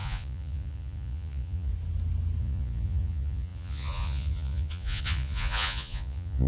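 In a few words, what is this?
pen on wood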